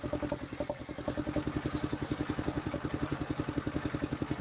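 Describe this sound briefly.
Engine-driven mobile circular sawmill running, its large round blade ripping sengon (albasia) wood into rafters, with the engine's rapid, even firing pulses under the sawing.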